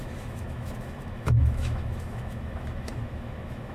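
A single sharp thump about one and a half seconds in, with a few faint clicks from trading cards being handled on a table.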